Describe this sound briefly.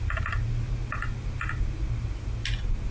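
Computer keyboard keys clicking as terminal commands are typed: scattered single keystrokes and short quick runs with pauses between, over a faint low hum.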